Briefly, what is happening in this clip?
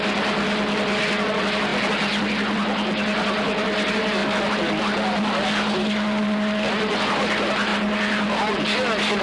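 Receive audio from an AM CB radio tuned to 27.025 MHz.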